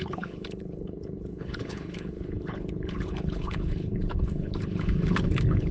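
A small boat engine running steadily, growing a little louder toward the end, with scattered light clicks and taps over it.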